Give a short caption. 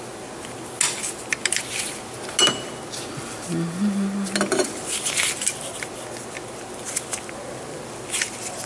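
Scattered metallic clicks and scrapes from needle-nose pliers and a flat-blade screwdriver prying at a steel horseshoe clip on a drum brake shoe's parking brake lever pin. The clicks are irregular.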